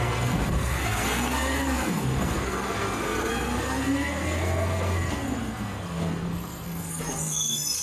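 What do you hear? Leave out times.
Automated side-loader garbage truck working its hydraulic arm: the engine runs up under load and the hydraulic whine rises and falls in pitch as the arm lifts and empties a recycling cart.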